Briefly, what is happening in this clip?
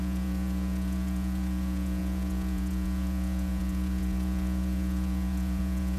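Steady electrical mains hum with an even hiss, unchanging throughout.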